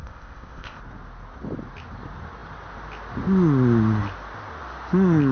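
Two long, low, moan-like vocal sounds about a second apart, each falling in pitch, over a low rumble of background noise.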